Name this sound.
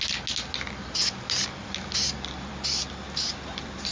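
spray can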